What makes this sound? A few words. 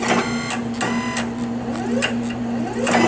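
servo motor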